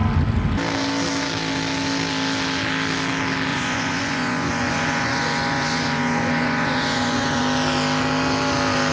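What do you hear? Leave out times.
Tractor-pull tractor engines running hard under load while dragging the weight sled.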